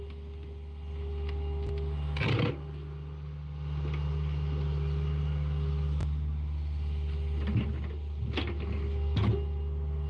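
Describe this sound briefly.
John Deere compact excavator's diesel engine running steadily while the machine digs, its note changing as the arm and bucket work. A few sharp knocks of the steel bucket against dirt and rock come at irregular moments.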